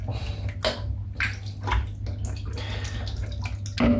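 Shaving brush working a thick shaving-soap lather: irregular wet, squelching strokes. A single sharp knock with a short ring comes near the end.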